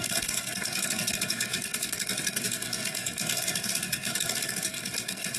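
Hand-cranked split-flap sign: its flap cards snap over one after another in a fast, continuous run of clicks.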